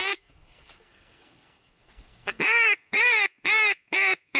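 Hand-blown duck call sounding a series of quacks: one short quack at the start, then, after a pause, five loud, evenly spaced quacks about half a second apart, calling passing ducks in to the decoys.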